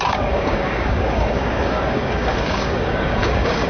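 Steady ballpark crowd ambience: an even murmur of a large outdoor crowd, with a short sharp sound about a quarter second in.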